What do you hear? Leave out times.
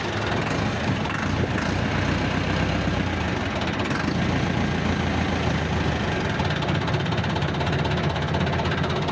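An engine running steadily and evenly at a constant pace.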